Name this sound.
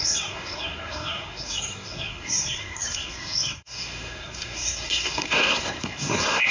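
bird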